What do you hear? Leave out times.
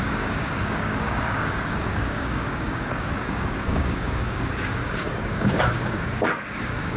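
Steady low mechanical hum throughout.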